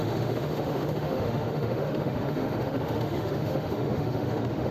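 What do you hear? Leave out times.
Automatic car wash heard from inside the car cabin: a loud, steady rush of water jets spraying the windshield over the running wash machinery.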